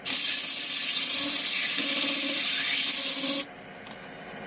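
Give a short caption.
Wood lathe spinning a bowl blank.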